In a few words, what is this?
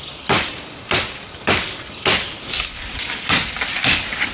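impacts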